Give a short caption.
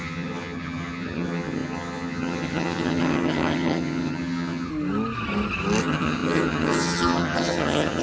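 An Infiniti G35 sedan's V6 is revved up and down in repeated surges while drifting, with tyres squealing and skidding over the wet asphalt. It is heard from inside the car's cabin.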